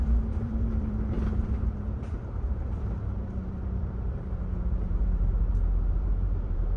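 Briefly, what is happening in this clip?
Double-decker bus's engine and drivetrain heard from on board.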